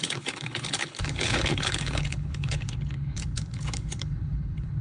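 Plastic-wrapped packs of disposable syringes being handled, crinkling, with quick clicks and ticks that are densest in the first two seconds. A steady low hum comes in about a second in.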